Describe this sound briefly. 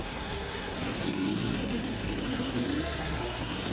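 Sherco enduro motorcycle engine revving up and down over and over as the bike is ridden slowly through a rocky stream bed.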